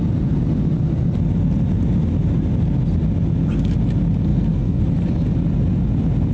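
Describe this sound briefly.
Airliner cabin noise during the descent to land: a loud, steady low rumble of engines and airflow with a constant hum underneath and a few faint ticks.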